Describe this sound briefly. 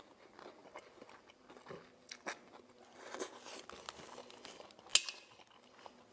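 Close-up eating of mie ayam: chewing and biting, with a spoon and chopsticks clicking and scraping against a metal plate many times.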